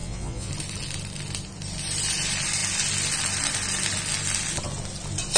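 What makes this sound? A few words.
frying batter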